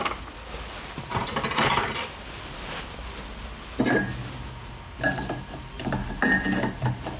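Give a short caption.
Glass jars, bottles and pots clinking and knocking as they are picked up and set down on a counter, in irregular handling noises, some with a short ringing tone.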